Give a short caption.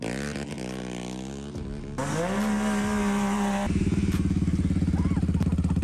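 ATV and side-by-side engines revving.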